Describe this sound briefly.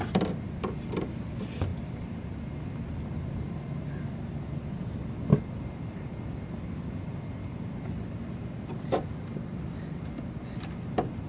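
Hands working wires and spade connectors onto the terminals of an air conditioner's capacitors while fitting a hard-start capacitor. The metal connectors and parts give scattered sharp clicks and small metallic clatters.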